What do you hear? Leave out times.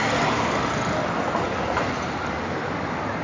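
Street traffic noise.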